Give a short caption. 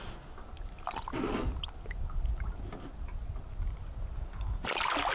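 Water sloshing and splashing as a large catfish is released back into the water.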